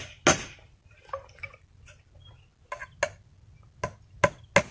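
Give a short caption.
Hatchet chopping wood.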